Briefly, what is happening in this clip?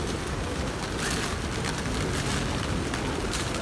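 A large flock of feral pigeons flapping around.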